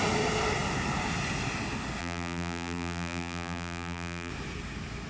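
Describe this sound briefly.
Turbofan engines of a Viva Air Airbus A320-family airliner whining as it rolls along the runway, with tones slowly shifting in pitch.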